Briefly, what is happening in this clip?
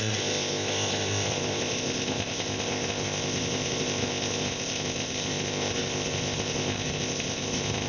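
High-voltage electric arc from a metal rod electrode burning into a pumpkin's flesh: a steady electrical buzz with a hissing crackle, unbroken throughout.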